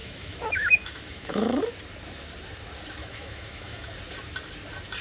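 Black-capped lory giving two short calls about half a second in, the first ending in a sharp click and the second sliding upward in pitch; a single sharp click follows about four and a half seconds in.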